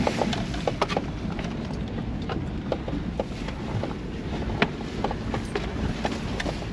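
Ford Bronco driving in four-wheel drive on a muddy dirt road, heard from inside the cab: a steady engine and road rumble with frequent irregular clicks and knocks.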